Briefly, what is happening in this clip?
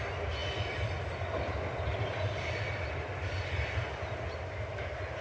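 Fuel train of tank wagons behind a Class 66 diesel-electric locomotive rolling away, its low rumble fading steadily as it recedes.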